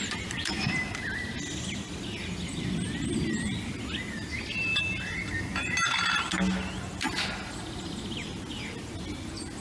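Birds singing with repeated short chirping phrases, broken by a few sharp metallic clicks from the crew handling the breech of a small breech-loading salute cannon: once about a second in and a few more between six and seven seconds in.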